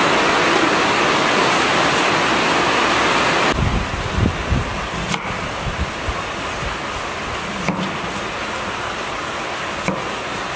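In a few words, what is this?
cleaver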